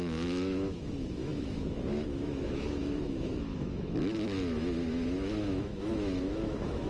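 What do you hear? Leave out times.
2015 Yamaha YZ250F four-stroke single-cylinder motocross engine with a full FMF titanium exhaust, heard from the rider's helmet while racing round a track. The revs rise and fall again and again as the rider opens and rolls off the throttle and shifts through corners and straights.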